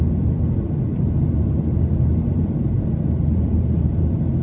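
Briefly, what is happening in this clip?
Airliner cabin noise: a steady, loud low rumble of jet engines and airflow heard from inside the passenger cabin.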